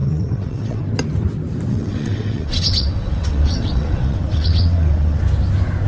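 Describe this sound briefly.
Small birds chirping.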